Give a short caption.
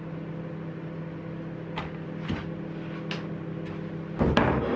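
Microwave oven running with a steady hum, while a knife chops cucumber on a wooden chopping board in a long run of quick taps.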